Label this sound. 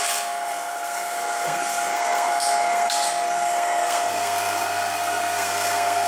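electric motor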